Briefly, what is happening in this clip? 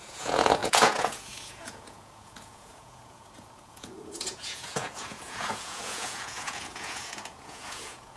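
Pages of a photobook being turned and handled.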